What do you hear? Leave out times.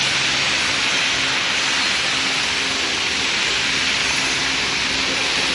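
Toilet-roll packaging machine running: a steady hiss with a faint low hum underneath, even throughout.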